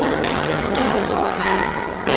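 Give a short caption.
Celluloid-type table tennis balls clicking and pinging off paddles and tabletops in rallies, the hits coming irregularly, some close and some from neighbouring tables, over the steady chatter of people in the hall.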